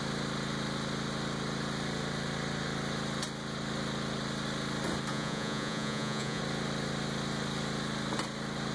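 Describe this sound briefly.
Riding lawn tractor's engine running steadily.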